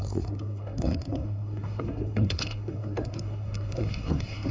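Spinning reel being handled on a kayak: irregular sharp clicks and knocks from the reel and rod, about two a second, over a steady low hum.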